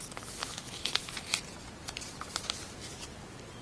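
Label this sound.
paper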